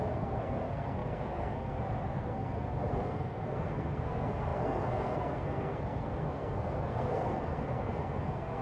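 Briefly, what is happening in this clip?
On-board running sound of a JR West 521 series electric multiple unit, heard in motor car KuMoHa 521-34: a steady rumble of wheels on rail and motor as the train runs along.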